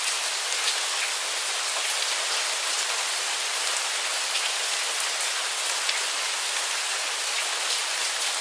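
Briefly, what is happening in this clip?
Steady rain shower: a dense, even patter of raindrops, with single drops ticking sharper here and there.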